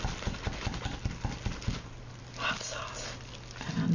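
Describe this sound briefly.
Close-miked biting and chewing of a crunchy fried spring roll (lumpia), with scattered crunches and small mouth clicks.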